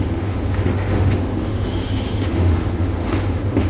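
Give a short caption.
A hand squishing and kneading raw boneless chicken pieces in an oil-and-spice marinade in a bowl: irregular wet squelching.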